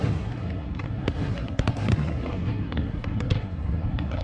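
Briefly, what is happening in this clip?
Fireworks display: aerial shells bursting, with low booms under a dense run of many sharp cracks and pops.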